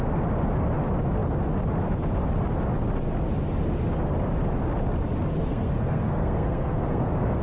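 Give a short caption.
Steady rush of wind and road noise on a motorcycle riding at speed, heard from a camera mounted on the bike, with a deep low rumble.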